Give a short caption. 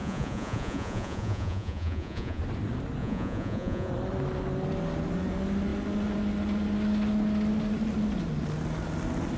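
A BMW race car's engine driven hard on a loose dirt rallycross track. The revs climb, hold and fall repeatedly with gear changes and lifts for corners.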